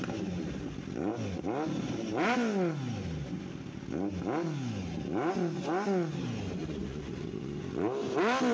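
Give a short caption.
Kawasaki Ninja 1000's inline-four engine, breathing through a full-system Austin Racing exhaust, revved again and again at standstill. Each blip rises and falls in pitch.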